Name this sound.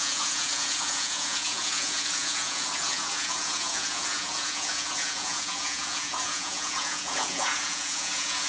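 plasma cutter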